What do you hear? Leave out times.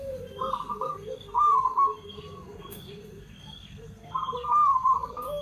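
Zebra dove (perkutut) cooing.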